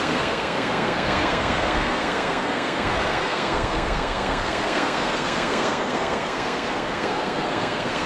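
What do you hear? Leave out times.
Rushing white water of a shallow river rapid around a moving kayak, steady throughout, with wind buffeting the microphone and a few short splashes or knocks from the paddle.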